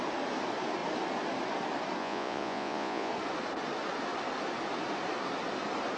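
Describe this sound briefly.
Steady rushing of a fast-flowing stream, an even hiss of running water with no breaks.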